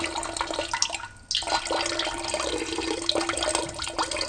Pouring water in a metal cooking pot.
Recorded with Tascam DR-40X.